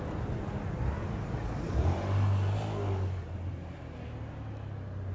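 A motor scooter's small engine running on the road nearby, over a steady low rumble.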